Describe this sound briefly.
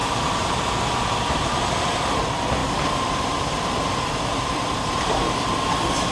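Toyota Land Cruiser 100 series engine idling steadily, heard from under the front of the vehicle, with only a faint soft thump or two and no heavy driveline clunk.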